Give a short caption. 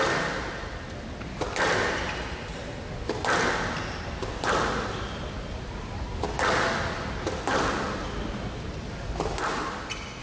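Squash rally.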